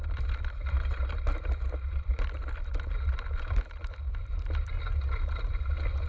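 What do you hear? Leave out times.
Dog-racing cart rolling over a rough trail: continuous rattling and knocking, with heavy wind rumble on the microphone.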